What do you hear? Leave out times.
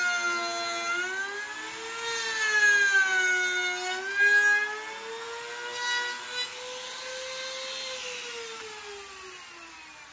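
Handheld trim router running while cutting along a wooden board, its whine wavering up and down in pitch as the bit bites into the wood.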